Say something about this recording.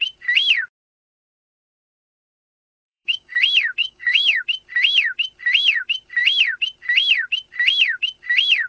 Sound effects > Animals
TOONAnml-Blue Snowball Microphone, CU Whipporwill Nicholas Judy TDC
A whippoorwill. Human imitation.